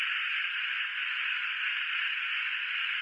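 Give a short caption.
Long-handled drywall sander grinding a hard, concrete-like popcorn ceiling with a coarse abrasive disc while its dust extractor runs: a loud, steady hiss.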